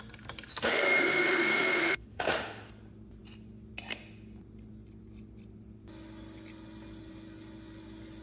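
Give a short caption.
Espresso-making sounds: taps and clicks, a run of rapid clicking.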